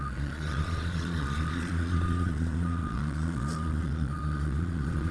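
A vehicle's reversing alarm beeping evenly, about every three-quarters of a second, over a running engine.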